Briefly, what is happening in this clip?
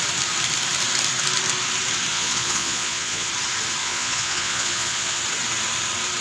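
Toy train running around its plastic track: a steady, hissy rattle of the little motor and wheels, with a few soft knocks.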